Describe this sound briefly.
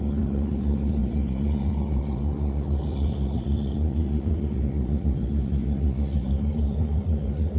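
Squid-fishing boat's diesel engine running steadily under way, a low pulsing drone.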